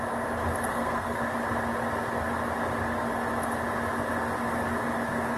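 Steady room noise from an open microphone: an even hiss with a constant low hum, no change in level.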